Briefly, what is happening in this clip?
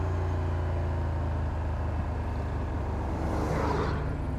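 Triumph Tiger 1200 Rally Pro's inline three-cylinder engine pulling along a twisty road, its note rising and falling slowly as the rider opens and closes the throttle, over wind and road noise.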